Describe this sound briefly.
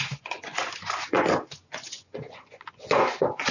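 Foil hockey card packs being handled and torn open, the wrappers crinkling and rustling in irregular bursts.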